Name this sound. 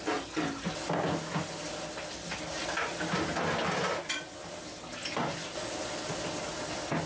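dishes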